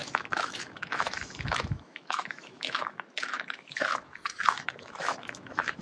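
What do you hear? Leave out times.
Footsteps crunching on snow, a steady run of crisp steps at walking pace.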